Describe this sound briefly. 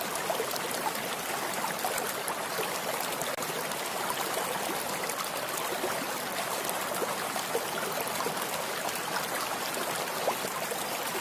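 Steady, even hiss like running water.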